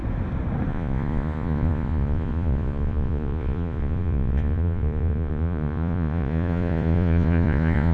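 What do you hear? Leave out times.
Steady low rumble of idling diesel fire engines at a freeway crash scene.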